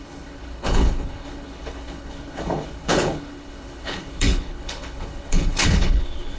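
Several separate knocks and bumps of a person moving about close by, the loudest near the end.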